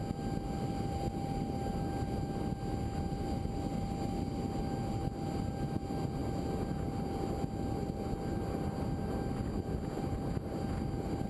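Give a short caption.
Electric ducted fan of an FF-22 foam RC jet, heard from a camera on the airframe.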